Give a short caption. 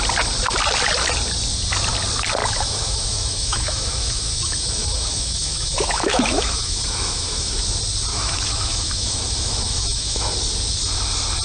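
Shallow river water sloshing with a few brief splashes as a hooked smallmouth bass is handled at the surface, over a steady high hiss.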